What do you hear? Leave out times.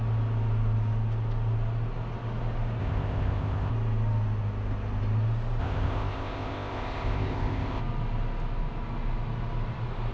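John Deere 6140M tractor's diesel engine running steadily at around 1750 rpm under load from a pulled field cultivator, heard from inside the cab. Its low hum swells and eases slightly as the load varies.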